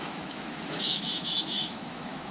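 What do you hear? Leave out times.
Small songbirds calling repeatedly, faint: about eight short high calls, several in pairs, each a quick run of repeated notes, some opening with a brief falling note, over a steady low outdoor hiss.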